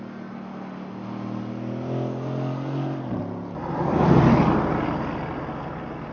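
Mercedes-AMG GT's twin-turbo V8 accelerating, its note climbing slowly for about three seconds and then dipping. The car then passes close by, loudest at about four and a half seconds, and fades as it drives away.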